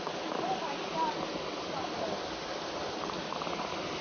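Steady rush of flowing creek water, with a faint voice and a few light ticks in the background.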